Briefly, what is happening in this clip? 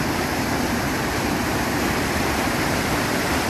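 River water pouring over an overflowing dam's spillway and crashing down its face: a steady rush of water.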